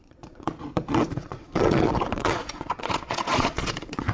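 Shrink-wrap on a trading card box being cut with a small blade, then plastic wrap crinkling and cardboard rustling as the box is torn open and a foil pack pulled out. Scattered light clicks at first, then a dense crackling rustle from just under two seconds in that dies away near the end.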